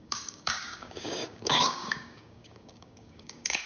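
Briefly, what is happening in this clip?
A man coughing and clearing his throat in several short bursts.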